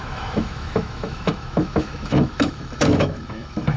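Plastic windshield cowl panel being worked free and lifted off: a string of irregular plastic knocks and clatters, the loudest about three seconds in.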